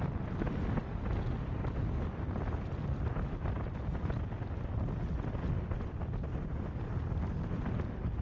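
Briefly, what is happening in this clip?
Steady wind rumble on the microphone of a moving car's camera, over the low drone of tyres and road noise.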